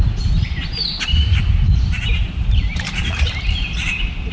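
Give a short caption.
Songbirds chirping and calling in short, quick high phrases over a low rumble.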